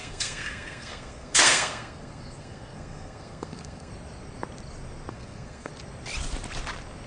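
Handling sounds of a man arriving home and undressing: a short loud swish about one and a half seconds in, a few faint taps about a second apart, then a rustle of cloth near the end as a jacket comes off.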